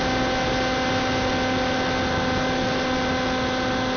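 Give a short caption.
Electric motor and propeller of an Easy Star model plane running at a steady speed in flight, heard from on board: a steady hum with several pitched overtones over a loud, even rush of wind on the microphone.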